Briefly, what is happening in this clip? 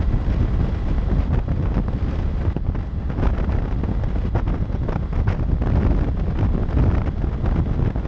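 Wind rushing over the microphone of a motorcycle at freeway speed, with frequent short buffets, over the running of the Honda CB500X's 471 cc parallel-twin engine and its tyres on the road.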